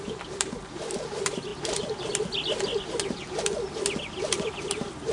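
A jump rope ticking against the dirt at a steady beat of about two strikes a second as it turns. Birds coo and chirp behind it.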